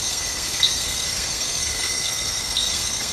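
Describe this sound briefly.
Steady high-pitched chorus of night insects trilling together.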